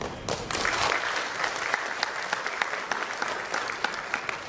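Audience applauding: a dense patter of many people clapping, starting about half a second in and holding steady.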